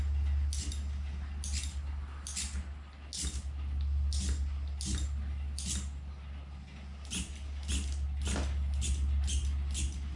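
SRAM Eagle XX1 AXS electric rear derailleur being test-shifted on the bench from its wireless shifter: a short whirr-click from the derailleur's motor with each press, about one a second at first and quicker near the end. A low steady hum runs underneath.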